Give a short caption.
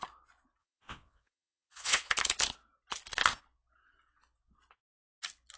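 Cardboard card box and oracle cards being handled: several short scraping, rustling bursts with brief gaps between them.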